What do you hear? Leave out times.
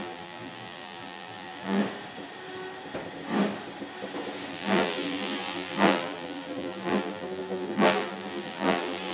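Ivatt Class 2MT 4-6-0 steam locomotive 46447 pulling away with its train, heard from a coach window behind.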